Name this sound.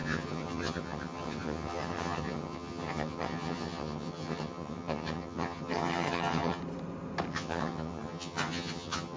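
flour bag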